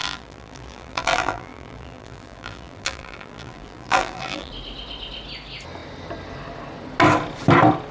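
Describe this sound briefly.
Small plastic and metal parts of a retractable ballpoint pen clicking and clattering on a wooden workbench as it is taken apart.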